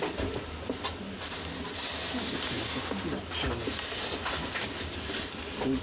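Cotton-gloved hands handling a Carl Zeiss Planar T* 85mm f/1.4 ZF lens on a Nikon DSLR, turning the lens and its focus ring. Soft rubbing of glove on the metal barrel with scattered small clicks, and two longer brushing stretches in the middle.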